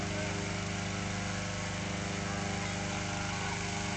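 Small petrol engine running steadily at a constant speed.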